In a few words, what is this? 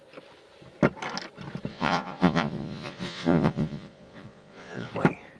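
handling noise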